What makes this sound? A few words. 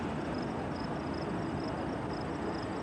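jet airliner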